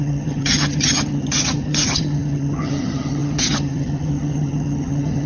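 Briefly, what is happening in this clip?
Aerosol spray paint can hissing in short bursts, about eight quick sprays, over a steady low hum.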